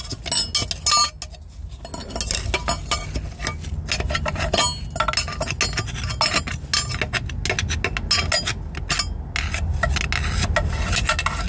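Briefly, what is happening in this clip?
A metal tool scraping and tapping inside a gearbox bell housing, in many short irregular scrapes and clinks, as caked clutch lining dust is cleaned out around the release fork.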